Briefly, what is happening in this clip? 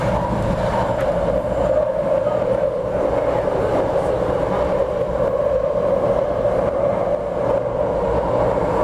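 Vienna U-Bahn metro train running, heard from inside the carriage: a steady loud rumble of wheels on rails with a low hum from the train's motors.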